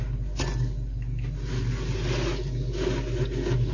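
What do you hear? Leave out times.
Freezer frost being scraped up by hand and dropped into a stainless steel bowl: crunching, scraping strokes of the packed frost, with a few sharp clicks against the metal bowl, over a steady low hum.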